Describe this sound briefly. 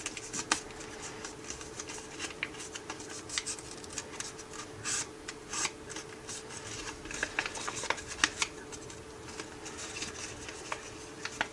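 A sheet of origami paper being folded and creased by hand.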